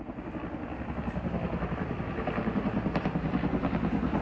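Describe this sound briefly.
Helicopter flying low, its rotor blades beating rapidly, with the pitch of the engine bending as it passes over.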